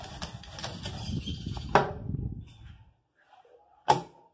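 Wooden rolling pin rolling over bread dough on a granite countertop, a steady rumbling for about two seconds that ends with a sharp knock. After a quiet moment, a single thump near the end as the dough is handled on the counter.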